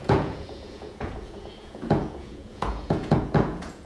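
Foosball in play on an Ullrich table: a string of sharp, irregular knocks as the ball is struck by the players on the rods and hits the table, several coming in quick succession near the end.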